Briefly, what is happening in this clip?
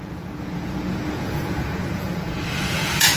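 Desktop PC cooling fans (power supply, CPU cooler and graphics card fan) whirring with a low hum, slowly getting louder.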